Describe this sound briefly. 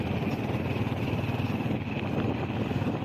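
Steady running noise of a moving motor vehicle: engine and road rumble without a break.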